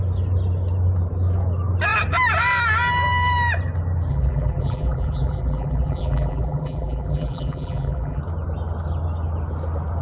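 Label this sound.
rooster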